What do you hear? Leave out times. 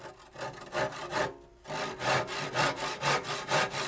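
Wooden-handled handsaw cutting through a rough-sawn timber plank in steady, rapid back-and-forth strokes.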